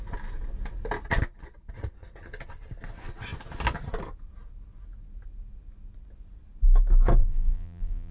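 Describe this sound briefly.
Hands handling a hard plastic clamshell package of soap cubes: stretches of crackling plastic, broken by a few sharp clicks and knocks. Early on there may also be sugar water sloshing in a glass bowl.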